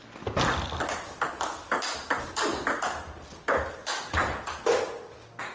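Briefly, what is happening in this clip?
Table tennis rallies: the ball clicking rapidly back and forth off paddles and table.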